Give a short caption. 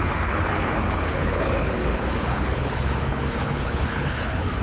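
Steady low rumble of outdoor street ambience, like distant traffic.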